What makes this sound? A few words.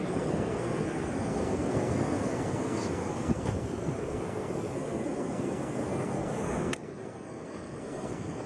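ocean waves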